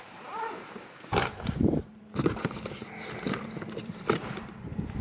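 Cameras and lenses knocking together and against a plastic bin as a hand rummages through them: irregular clicks and clunks, with a cluster of heavier thumps about a second in.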